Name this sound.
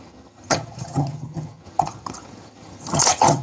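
slime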